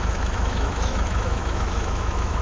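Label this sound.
vehicle engine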